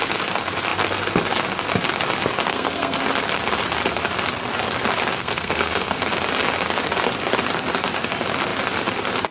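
Steady rain pattering, a dense hiss of many small drop ticks, which stops suddenly near the end.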